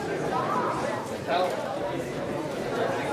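Chatter of a roomful of people talking at once, many overlapping voices with no one speaker standing out.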